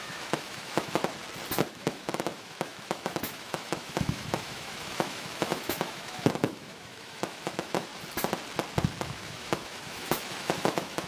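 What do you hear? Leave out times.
Aerial fireworks shells bursting in an irregular string of sharp bangs.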